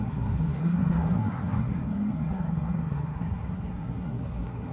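City street traffic: a passing motor vehicle's low engine hum, loudest about a second in and then fading, over general street noise.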